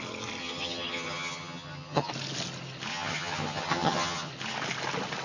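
A water hose running and splashing onto a boat's deck. It starts loudly about two seconds in, just after a single click.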